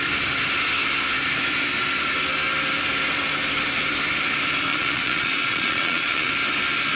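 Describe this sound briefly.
Polaris Trail Blazer ATV engine running steadily at cruising speed, with a constant rushing noise of the ride along a dirt trail.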